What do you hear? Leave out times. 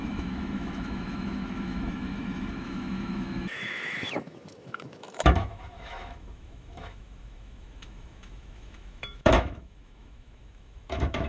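A forge's blower motor runs with a steady hum.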